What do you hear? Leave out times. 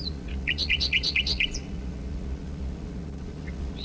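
Birdsong.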